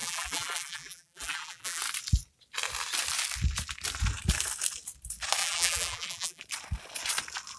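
African elephant crunching and snapping dry brush and twigs at close range: irregular crackling in bursts, with a few dull thuds about halfway through.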